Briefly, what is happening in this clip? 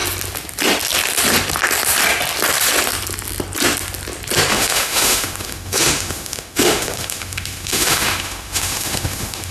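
Hands squishing and stretching a large mass of clear slime with beads mixed in: sticky crackles, pops and squelches in irregular bursts.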